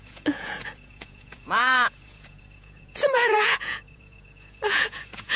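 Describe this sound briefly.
People's voices in short bursts of calling and talking.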